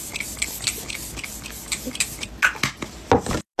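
Plastic skincare bottles being handled: a brief face-mist spray at the very start, then soft rubbing and a few light taps and clicks, the sharpest a little after three seconds in.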